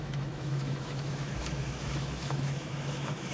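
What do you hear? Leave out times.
Steady low drone of airliner jet engines heard inside the cabin, with a hiss of rushing air.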